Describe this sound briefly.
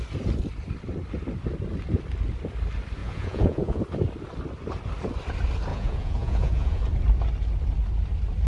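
Car driving slowly on a wet dirt road, heard from inside the cabin: a steady low rumble of tyres on the road.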